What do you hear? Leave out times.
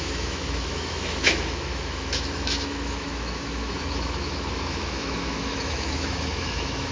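Hydraulic excavators' diesel engines running steadily, the nearest a Hitachi, with a few sharp knocks and scrapes.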